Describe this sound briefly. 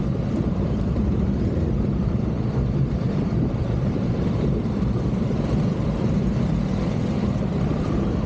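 Honda Africa Twin CRF1100's parallel-twin engine running steadily at low speed while the bike rides over a dirt track, its pitch wavering a little with the throttle.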